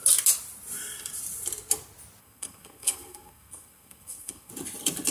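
A screwdriver and wire clicking against a wall outlet's terminal screws: two sharp clicks near the start, then a few faint scattered ticks.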